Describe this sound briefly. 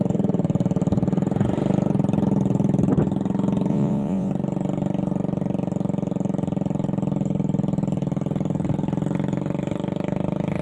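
Suzuki Satria FU 150cc motorcycle engine, built into a homemade mini pickup, running as the vehicle drives along at a steady cruise, its pitch rising and falling slightly.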